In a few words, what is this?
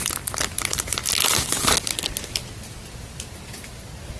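plastic wrap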